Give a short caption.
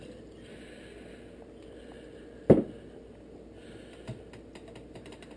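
Moonshine poured from a glass mason jar through a plastic funnel into a tall hydrometer test cylinder: a faint trickle coming in short spells.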